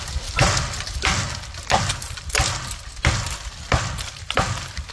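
Condor tomahawk chopping into the trunk of a small sapling: about nine sharp, evenly spaced blows, roughly three every two seconds.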